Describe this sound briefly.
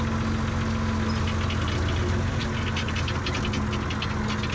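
Renault farm tractor's diesel engine running, heard from inside the cab.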